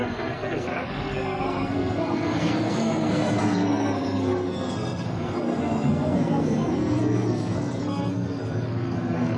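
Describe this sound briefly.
Several stock-car-style race cars' engines running hard as they pass at racing speed, the pitch repeatedly rising and falling as they accelerate, change gear and go by.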